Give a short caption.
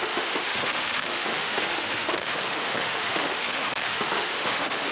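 Fireworks barrage at close range: many shells bursting in quick succession, a dense, unbroken crackle of overlapping bangs with no pause between them.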